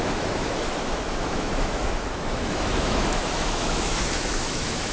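Surf washing up the beach in a steady rush of breaking waves and foam, with wind rumbling on the microphone.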